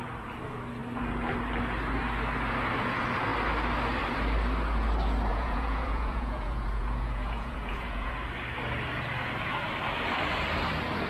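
Passing car traffic on a town main street: tyre and engine noise with a deep rumble, loudest around the middle, then easing. Another car approaches near the end.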